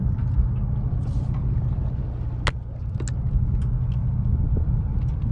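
A charter fishing boat's engine running with a steady low hum, with a sharp click about halfway through and a fainter one just after.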